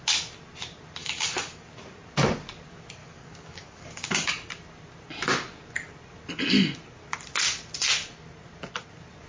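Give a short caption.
Crab leg shells being cracked and pulled apart by hand: a string of sharp, irregular cracks and snaps.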